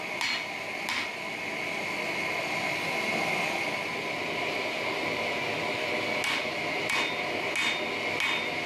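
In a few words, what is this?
hammer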